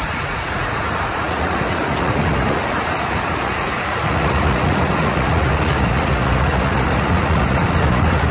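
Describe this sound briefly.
Steady low rumble of heavy diesel trucks running at the roadside, mixed with road traffic noise.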